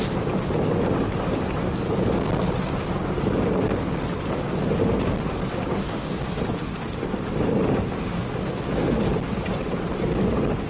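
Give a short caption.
Steady road and engine noise inside a moving car's cabin.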